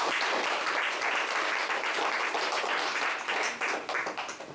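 Audience applauding: a dense patter of many hands clapping that thins out and fades near the end.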